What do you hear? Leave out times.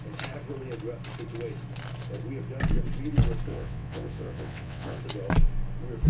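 A few sharp clicks and taps.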